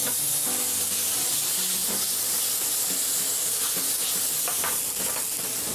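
White wine splashed into a hot sauté pan of chopped mushroom and ham filling, sizzling and hissing steadily as the pan is tossed over the gas flame.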